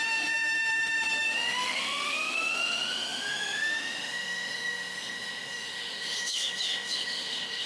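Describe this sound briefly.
LIRR M7 electric multiple-unit train pulling away.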